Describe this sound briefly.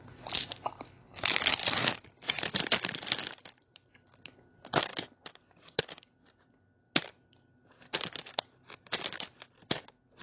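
Plastic candy packet crinkling as it is handled close to the microphone.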